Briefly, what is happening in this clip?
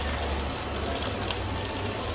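Hot ghee tempering sizzling as it is poured onto cooked ven pongal.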